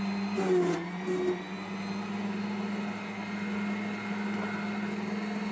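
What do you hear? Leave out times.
Electric micro loader's motor whining steadily under operation, its pitch sagging and recovering several times as the machine is driven and worked.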